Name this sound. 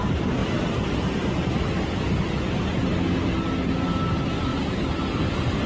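engine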